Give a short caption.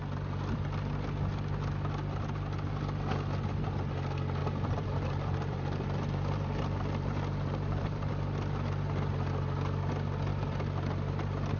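Compact tractor's engine running steadily under load as it drives a rear-mounted rotary tiller through the soil, an even hum with light scattered ticks over it.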